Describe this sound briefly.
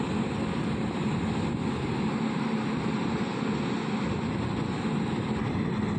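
WAP-7 electric locomotive standing with its cooling blowers running: a loud, steady whooshing hum.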